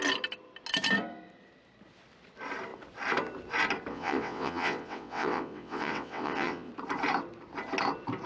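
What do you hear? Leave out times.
Hand wrench ratcheting on a pipe fitting of a propane railcar's valve dome.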